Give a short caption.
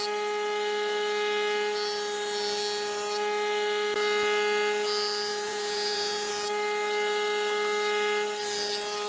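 Electric jointer running with a steady whine while its cutterhead shaves a bark-covered log.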